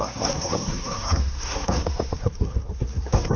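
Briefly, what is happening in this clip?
Kayak paddle strokes splashing in choppy sea water, with water washing against the plastic hull. Wind rumbles on the microphone throughout.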